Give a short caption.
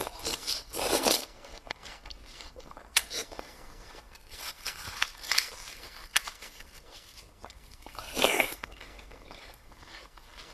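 Close-miked eating of juicy watermelon: wet, crunching bites and chewing of the flesh, with a metal spoon digging and scooping into the half melon.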